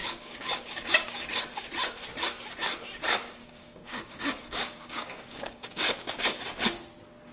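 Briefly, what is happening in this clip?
A butcher's knife being honed on a long steel.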